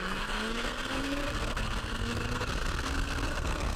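Acura TLX Type S's turbocharged 3.0-litre V6 heard at the tailpipes of its factory active exhaust under acceleration. The note rises, drops at an upshift about one and a half seconds in, rises again and drops at another shift near the end, over a steady rush of road and wind noise.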